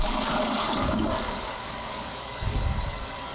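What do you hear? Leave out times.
Toilet flushing.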